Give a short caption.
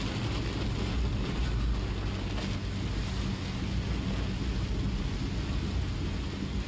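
Heavy rain beating on a moving vehicle's windshield and body, steady throughout, over the low hum of its engine.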